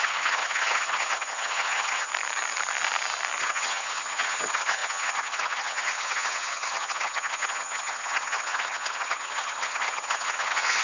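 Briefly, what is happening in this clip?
Dense, steady chorus of frogs croaking by flooded ground in wet weather, with a constant high-pitched ring running through it.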